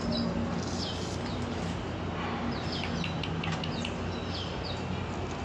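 Small birds chirping: thin, high, squeaky calls that fall quickly in pitch, coming every second or so, with a quick run of sharp ticks a little past the middle.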